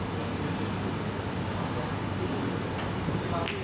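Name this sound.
room noise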